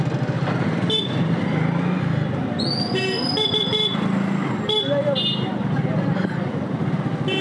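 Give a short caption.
Street traffic heard from a slow-moving motorcycle, with the engine and traffic rumbling low.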